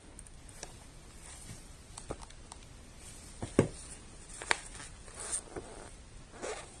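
Gloved hands handling a paper instruction booklet: soft paper rustling as it is lifted and its pages turned, with two light taps about four and five seconds in.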